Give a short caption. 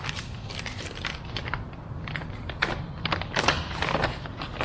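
Clear plastic zip bags crinkling and rustling as they are handled, with a string of irregular small crackles.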